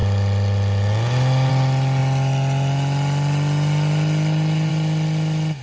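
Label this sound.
diesel engine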